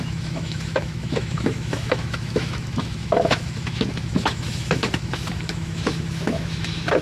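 Hand-moulding of clay bricks: irregular knocks and slaps as wet clay is thrown into wooden brick moulds and the moulds are knocked out onto the ground, a few strokes a second, over a steady low hum.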